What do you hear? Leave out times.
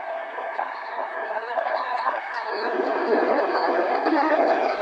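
Steady running noise of a diesel railroad locomotive, with small birds chirping in short repeated notes over it.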